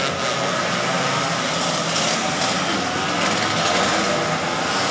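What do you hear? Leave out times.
Several racing scooters' small two-stroke engines revving hard, their pitches overlapping and rising and falling as the riders ease off and accelerate through the bend. A louder surge comes each time a scooter passes close.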